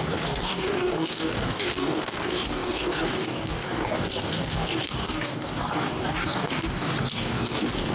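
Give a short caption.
Close-up eating sounds: wet smacking and chewing of handfuls of rice with fish gravy, and the squelch of rice being mixed by hand on a banana leaf, with many small clicks throughout.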